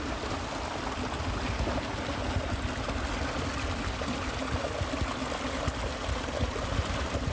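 River water rushing steadily over a shallow riffle of rocks, an even rushing noise.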